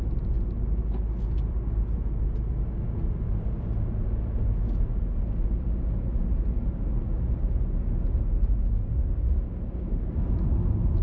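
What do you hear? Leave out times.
Steady low rumble of a car driving, engine and tyre noise on the road.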